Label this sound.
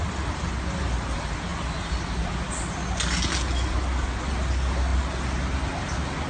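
clicks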